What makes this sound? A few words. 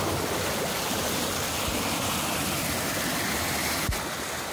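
stream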